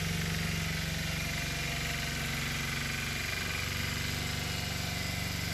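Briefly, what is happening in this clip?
Valpadana walk-behind tiller with a Lombardini 8 hp, 359 cc engine, running steadily under load as it works the soil.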